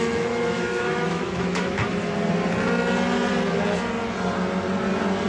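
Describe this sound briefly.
A field of dirt-track race cars running on the oval, their engines revving up and down.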